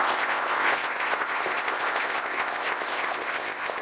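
Audience applauding, many hands clapping steadily at once.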